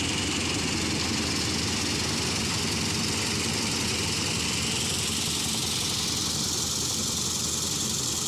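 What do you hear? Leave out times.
New Holland combine harvester running at work cutting rice: a loud, steady drone of its engine and threshing machinery.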